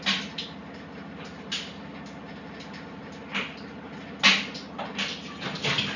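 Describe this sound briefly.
Steel pots, a plate and a lid being handled on a kitchen stove: a few light knocks and clinks.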